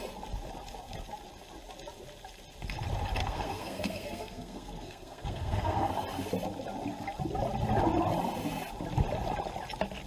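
Muffled underwater rushing and churning of water heard through a submerged camera, swelling in surges every two to three seconds, with a few faint clicks.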